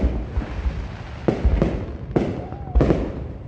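Aerial fireworks shells bursting in a string of sharp bangs, some in quick clusters of two or three, each trailing off in a low rumble and crackle.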